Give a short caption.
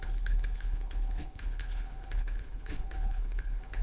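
Pen stylus tapping and scratching on a tablet screen while handwriting, a quick irregular run of small clicks, over a steady low electrical hum.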